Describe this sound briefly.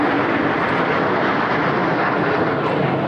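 Three military jets flying over in formation.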